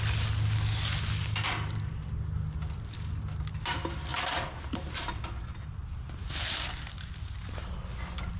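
Footsteps and shuffling in dry fallen leaves, with irregular crunching rustles and a sharp click about five seconds in, over a steady low rumble.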